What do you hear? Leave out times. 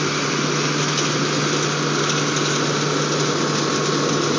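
Deutz D130-06 tractor's air-cooled six-cylinder diesel running steadily as it pulls an International 82 combine harvesting spelt, together with the mechanical noise of the combine working. It grows steadily louder as the machines draw near.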